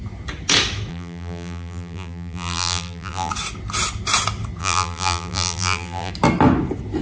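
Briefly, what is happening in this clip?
Plastic LED bulb housing handled in the hands.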